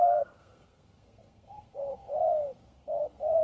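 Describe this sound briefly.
Spotted doves cooing: bouts of rapid, closely spaced coos with short upward-flicking notes, four bouts in all, with fainter single coos in the quiet gaps between.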